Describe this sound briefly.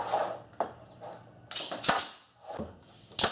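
Air-powered nail gun firing fasteners through a glued pine strip into the wall framing.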